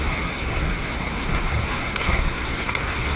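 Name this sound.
river rapids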